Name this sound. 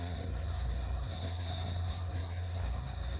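insects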